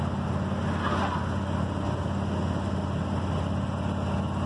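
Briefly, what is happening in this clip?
Cab interior of an old pickup truck driving on the road: the engine's steady low drone under loud road and wind noise through the open window.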